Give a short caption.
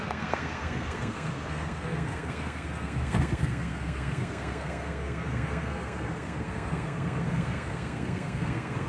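Steady engine and road rumble of a car driving on a highway, heard from inside the car.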